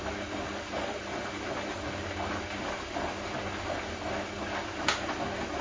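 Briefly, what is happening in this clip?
Front-loading washing machine running: a steady motor hum over a low rumble, with a crackly hiss.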